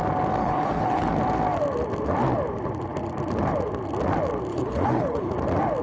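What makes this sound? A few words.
outboard engine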